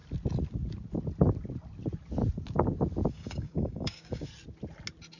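A metal scraper blade stirring and scraping thick gel coat paste around a clear plastic cup in quick, irregular strokes, mixing the hardener through the paste.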